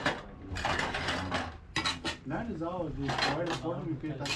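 Metal tools scraping and clanking against a pan in a series of short strokes as thickened, finished gur (cane-sugar paste) is worked out of it.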